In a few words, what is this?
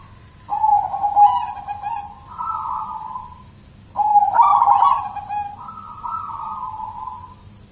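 zebra dove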